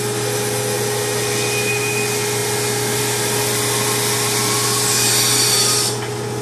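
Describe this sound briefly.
Rockwell Model 20 bandsaw running, with a steady motor hum.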